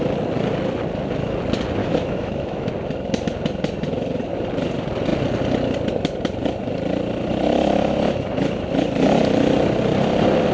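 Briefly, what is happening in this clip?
KTM 450 XC-W four-stroke single-cylinder dirt bike engine running under varying throttle on a rough trail, with scattered rattles and knocks from the bumps.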